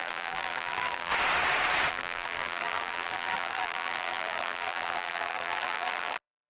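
Applause, many hands clapping steadily, which cuts off suddenly about six seconds in.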